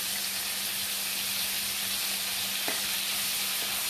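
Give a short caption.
Paneer cubes shallow-frying in ghee in a kadhai, a steady sizzle as they are stirred with a slotted spoon.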